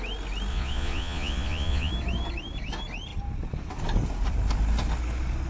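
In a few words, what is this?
backhoe loader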